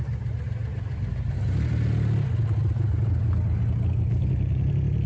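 Car engine running under load with a loud, steady low drone that gets louder about one and a half seconds in.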